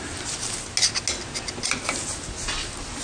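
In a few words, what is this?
metal tools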